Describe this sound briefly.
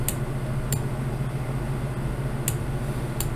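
Computer mouse clicking, about seven short sharp clicks at irregular spacing, over a steady low hum.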